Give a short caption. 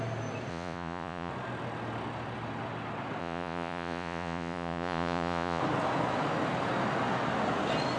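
Street traffic.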